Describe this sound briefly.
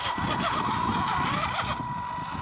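Axial SCX10 radio-controlled rock crawler's electric motor and gears whining steadily as it crawls over rock, with tyres scrabbling and stones crunching underneath.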